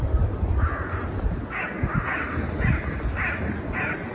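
An animal calling in a quick series of about seven short, raspy calls, roughly two a second, starting about a second in.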